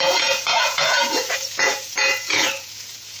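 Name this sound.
parrot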